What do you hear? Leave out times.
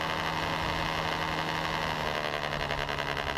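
Paramotor engine and propeller running steadily in flight.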